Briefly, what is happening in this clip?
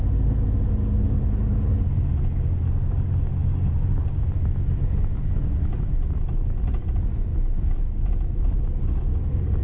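MAN 18.350 bus's diesel engine and road noise heard from inside the cabin on the move, a loud steady low drone.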